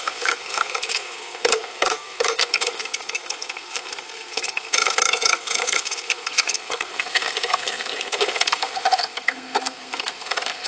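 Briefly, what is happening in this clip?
Hand chisel cutting and paring a shallow mortise in pine: a long run of irregular sharp clicks and short scraping cuts.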